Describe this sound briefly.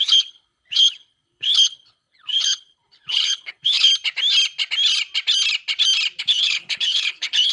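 Grey francolins (teetar) calling.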